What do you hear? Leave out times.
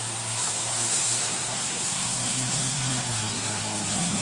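Road traffic: vehicle engines running and pulling away, their pitch stepping and gliding up and down, over a steady hiss of tyre and traffic noise.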